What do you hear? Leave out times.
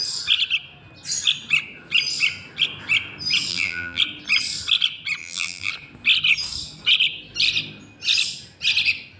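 Sooty-headed bulbul (trucukan) chick calling.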